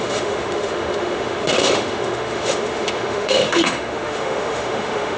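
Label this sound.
pot lid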